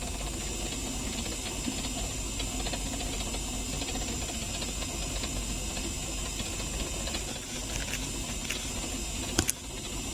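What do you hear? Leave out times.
Small geared motor of a rotating display turntable running with a steady mechanical whir. A few sharp clicks break in.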